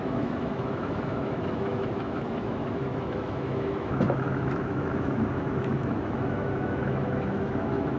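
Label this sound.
ambient noise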